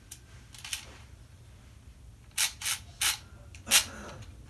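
Handling noise: short clicks and rustles. Two faint ones come early, then four louder ones in quick succession in the second half, the last the loudest.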